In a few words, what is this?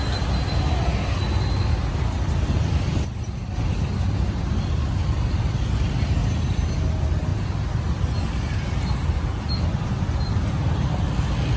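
traffic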